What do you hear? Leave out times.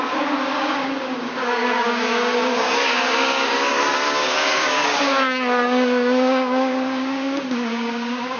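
Rally car engines driven hard on a forest special stage, the revs climbing and dropping repeatedly through gear changes.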